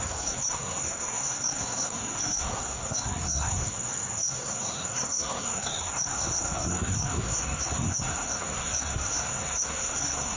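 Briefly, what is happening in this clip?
Insect chorus, crickets or similar, with a steady high trill and regular pulsed chirps throughout. A few short downward-sliding bird whistles and several brief low rumbles come and go over it.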